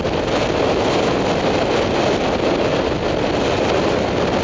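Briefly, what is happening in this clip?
Steady rush of wind over a helmet-mounted camera at road speed, mixed with the running of a BMW F800GS motorcycle's parallel-twin engine at a constant cruise.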